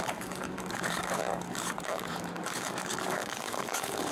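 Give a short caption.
Clear cellophane shrink wrap being torn off and crinkled by hand, with scraping and tapping as a cardboard trading-card box is opened.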